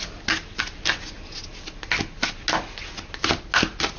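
Tarot cards being handled by hand: a string of short, crisp card snaps and taps at an uneven pace, about two a second.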